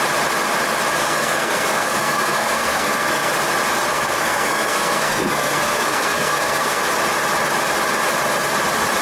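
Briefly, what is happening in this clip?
Kubota ER470 four-row combine harvester running steadily under load, its diesel engine and machinery making a dense, even noise with a constant hum that holds the same pitch throughout.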